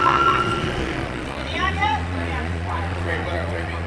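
Voices calling out across an open street, heard at a distance over a low steady hum, with a held tone during the first second.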